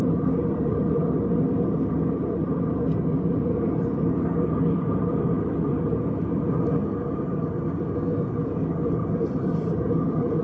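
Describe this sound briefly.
Steady cabin noise of a passenger aircraft in flight, heard from inside the cabin: a constant loud rumble with a steady hum.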